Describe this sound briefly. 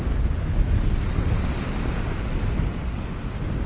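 Strong wind buffeting the microphone in a steady low rumble, with waves washing onto a pebble lakeshore.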